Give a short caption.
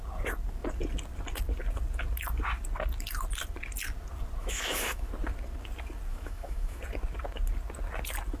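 Close-miked chewing and biting of soft chocolate cake taken off a spoon, with frequent short, sharp wet mouth clicks, over a steady low hum.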